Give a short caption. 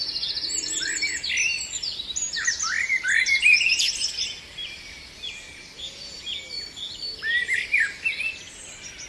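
Several songbirds chirping and calling, with many short rising and falling chirps coming and going throughout.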